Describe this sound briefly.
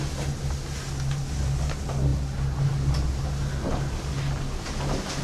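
Gondola lift machinery heard from inside a cabin.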